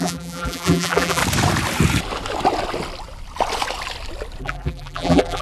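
Water splashing and sloshing as a hooked smallmouth bass thrashes at the surface beside the boat while it is netted. The splashing is densest about a second in, then eases into lighter sloshing with a few short knocks.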